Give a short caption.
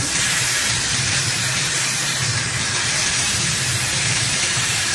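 Beef tenderloin searing in a very hot oiled skillet.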